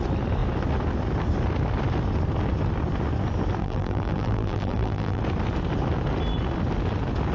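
Steady rush of wind on the microphone over the low rumble of a moving vehicle travelling along a road.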